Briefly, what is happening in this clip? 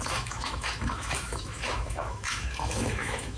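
A person chewing and eating rice with curry close to the microphone.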